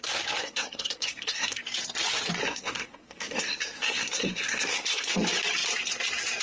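Water spattering around a newly fitted ball valve on a main water line: irregular pattering and crackling clicks over a hiss that thins out about halfway through.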